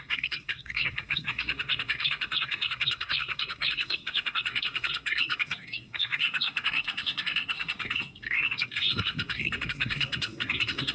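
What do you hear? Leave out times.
A mix of bulbul calls — yellow-vented bulbul (trucukan), ruby-throated bulbul (kutilang emas) and black-headed bulbul (kutilang sutra) — chattering in a dense, fast stream of chirps with only a few short breaks, played as a bird-lure recording.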